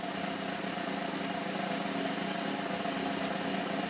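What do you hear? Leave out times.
Dual-sport motorcycle engine running steadily at idle, slowly growing louder.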